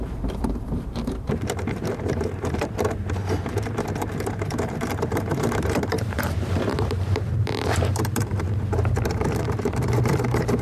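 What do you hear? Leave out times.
10 mm socket ratchet clicking in quick runs as a bolt behind the centre console is undone, with light metallic clinks, over a low steady hum.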